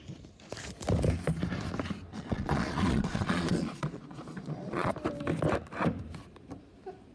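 Handling noise from a handheld phone: irregular bumps, knocks and rubbing as it is moved about and hair and hands brush over the microphone. The loudest bumps come about a second in and again around four and a half to five and a half seconds in.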